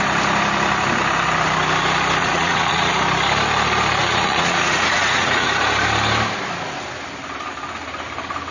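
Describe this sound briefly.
Diesel engine of a Powertrac tractor working under load as it hauls a loaded trailer through mud.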